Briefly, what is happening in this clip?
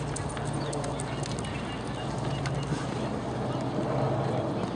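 Indistinct voices over a steady low hum.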